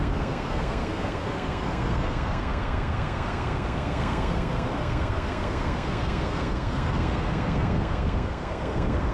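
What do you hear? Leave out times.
Steady rush of wind buffeting a bare, handlebar-mounted action-camera microphone on a moving bicycle, with storm waves surging and breaking underneath.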